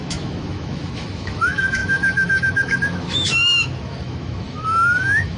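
Indian ringneck parrot calling. A few sharp clicks at the start, then a level whistle with a fast flutter lasting about a second and a half, a loud short harsh call about three and a half seconds in, and a brief rising whistle near the end.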